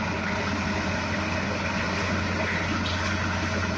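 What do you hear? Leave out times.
Diesel engine of a Plasser & Theurer ballast regulator running steadily as the machine works slowly along the track, a constant low hum.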